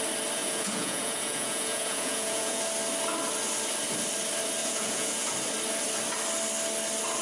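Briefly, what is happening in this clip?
Hyundai Wia KBN-135 CNC horizontal boring and milling machine running.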